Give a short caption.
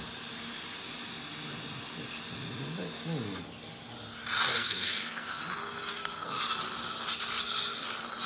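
Dental suction tip hissing as it draws air and water from the mouth.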